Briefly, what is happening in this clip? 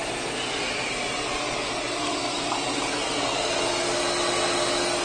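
Lydsto W2 robot vacuum cleaning across bath rugs and tile floor.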